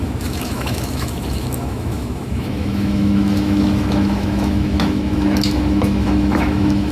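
A wooden spoon stirring cooked lentils (parippu) and vegetables in an aluminium pot: wet, mushy stirring with a few sharp taps of the spoon against the pot. A steady low hum comes in about two and a half seconds in.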